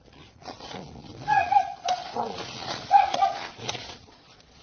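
A dog whining in short, high, wavering cries, twice, mixed with a few sharp rustles and clicks.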